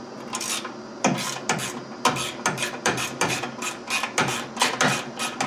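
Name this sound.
ratchet wrench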